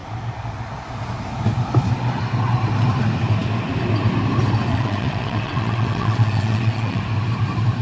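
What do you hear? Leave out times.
Siemens Avanto tram-train passing close by.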